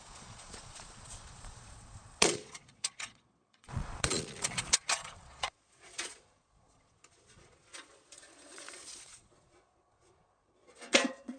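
A lit firecracker fuse hissing, then a single sharp bang about two seconds in as the firecracker goes off in a steel ammunition can. Metal clanks and clatter follow as the dented can and its lid are picked up and handled, with one louder ringing clank near the end.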